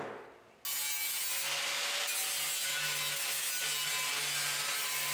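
A steel lick-barrel ring set down on a steel table clanks and rings out. About half a second in, an angle grinder starts grinding steadily along the ring's cut edge, deburring the sharp metal, and stops suddenly near the end.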